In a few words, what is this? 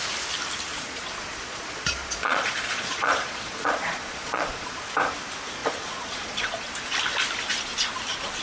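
knocks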